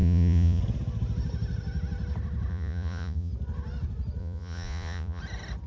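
Low engine-like rumble of radio-controlled off-road trucks running, loudest in the first second, then steady.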